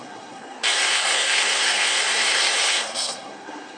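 Kitchen faucet turned on, water running in a steady hiss for about two seconds from about a second in, then tapering off as it is shut.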